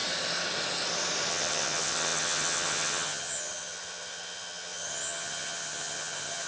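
ROIDMI X30 Pro cordless stick vacuum running at its maximum power setting: a steady high motor whine over a rush of air. About halfway through, the whine and airflow sink in pitch and loudness, then climb back up near the end.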